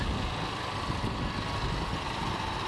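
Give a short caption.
Yamaha XTZ 150 motorcycle's single-cylinder engine running at low speed, its pitch drifting up and down as the bike creeps between rows of cars, over a steady rumble.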